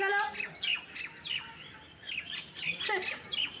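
Birds chirping: a rapid run of short, falling chirps, after a longer steady call at the very start.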